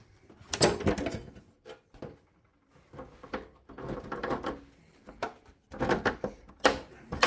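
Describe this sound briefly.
Hands working a ceiling-mounted low-pressure sodium light fitting loose: irregular knocks, clicks and rubbing of its plastic cover and metal housing.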